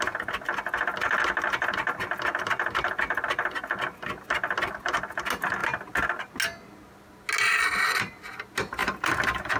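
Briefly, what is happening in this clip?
Rapid, dense mechanical clicking and rattling in two long stretches.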